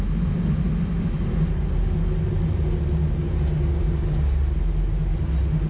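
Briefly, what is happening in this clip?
Steady low rumble of an Airbus airliner's flight deck during the landing roll-out, engine and runway noise as the aircraft slows, with a faint steady whine above the rumble.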